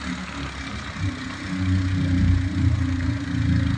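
Motorcycle engine running steadily while climbing a hill road, getting louder about two seconds in.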